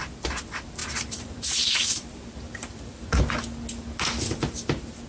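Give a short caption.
Light handling sounds on a wooden workbench.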